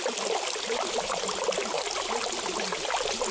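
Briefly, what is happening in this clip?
Steady running water, a stream trickling continuously with many small splashes.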